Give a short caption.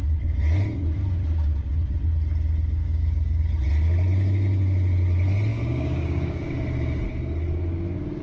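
A 1955 Chevrolet 3100 pickup's 355 cubic-inch V8, which carries a big cam, pulling away.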